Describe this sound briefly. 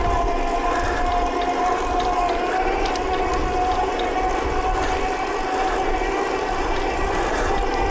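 Electric bicycle motor whining steadily while riding.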